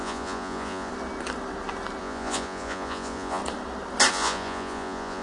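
Handheld metal grater scraping a block of cheese, heard as scattered short scrapes and clicks, the loudest a little past midway, over a steady background hum.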